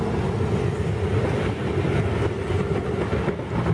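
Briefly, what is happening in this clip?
Diesel-hauled passenger train passing at close range.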